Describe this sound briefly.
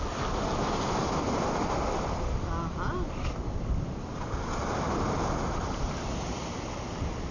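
Ocean surf washing ashore in slow swells.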